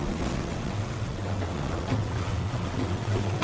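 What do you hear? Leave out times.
A boat's Yamaha outboard running under way with water rushing past the hull.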